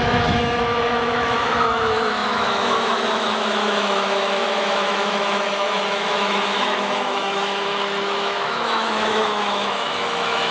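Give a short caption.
Pack of small two-stroke racing kart engines running together at speed, several engine notes heard at once, their pitches sliding up and down as the karts brake and accelerate through the corners.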